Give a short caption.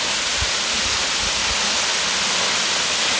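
Steady rushing of Cascade Falls' water, a hiss that grows gradually louder, with irregular low thumps underneath.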